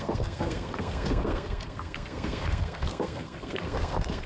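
Double-bladed kayak paddle stroking on alternate sides through calm water, with small irregular splashes and drips off the blades.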